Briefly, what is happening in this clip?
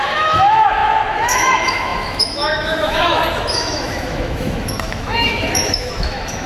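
Basketball being dribbled on a hardwood gym floor during live play, amid players, coaches and spectators calling out, all echoing in a large gymnasium.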